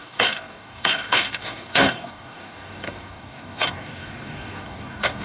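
Snap ring pliers and a snap ring clicking and clinking against the steel counterbalance shaft and housing of a John Deere seat suspension as the ring is worked toward its groove: about six short, sharp metallic clicks, the loudest about two seconds in.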